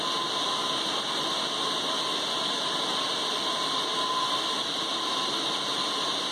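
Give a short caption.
Direct warping machine running steadily: an even mechanical hum and hiss with a thin high whine held throughout.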